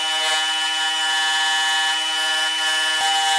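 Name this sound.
scroll saw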